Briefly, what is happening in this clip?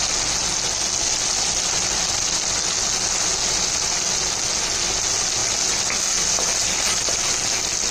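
Tomato-onion masala sizzling in a kadai over a medium-high flame: a steady frying hiss.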